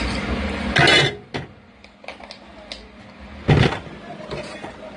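Two sharp clatters of kitchen items being handled and set down, about a second in and again near four seconds. A steady low hum underneath stops after the first.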